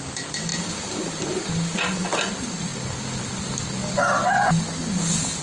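A rooster crows once, briefly, about four seconds in. Before that come a few light knocks and scrapes from cassava grits being tipped out of a plastic basket into an aluminium steamer.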